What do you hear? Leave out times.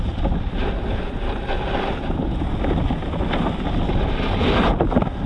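Steady rushing noise of a snowboard sliding and scraping over groomed snow at speed, mixed with wind buffeting the GoPro's microphone.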